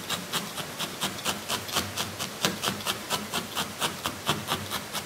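Multi-needle felting tool jabbing repeatedly into loose wool, a steady run of soft scratchy pokes at about five a second, packing the fluffed fibre down onto the felted body.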